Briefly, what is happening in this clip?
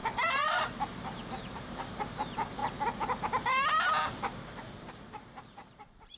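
Chickens clucking steadily.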